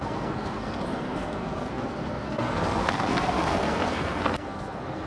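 Street traffic: cars driving past close by, the rushing noise swelling as one passes about two and a half seconds in, then dropping suddenly near the end.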